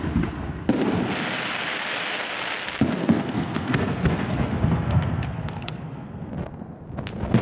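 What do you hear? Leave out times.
Aerial fireworks display: shells bursting in rapid succession, with sharp bangs and rolling rumble throughout.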